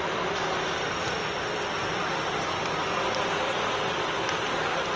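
Steady buzzing of a honeybee colony in an open Layens hive, a continuous hum of many bees.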